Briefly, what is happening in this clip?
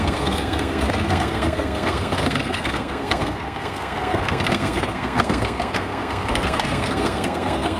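Peterbilt McNeilus ZR automated side-loader garbage truck working its route: engine running, with air-brake hisses and a few sharp knocks.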